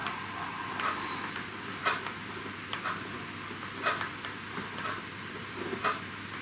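A clock ticking about once a second, every other tick louder, over a faint steady hiss.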